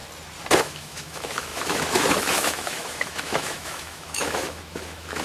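PU-coated nylon hull of an Alpacka Curiyak packraft rustling and crinkling as it is unrolled and shaken out, with a single thump about half a second in and scattered small clicks and crunches.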